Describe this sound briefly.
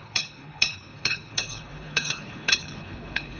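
A metal spoon clinking and scraping against a ceramic plate while scooping food.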